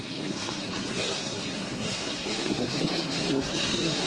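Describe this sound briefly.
Steady rushing outdoor ambience of wind and a distant crowd on an open beach.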